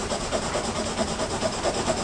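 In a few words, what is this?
colored pencil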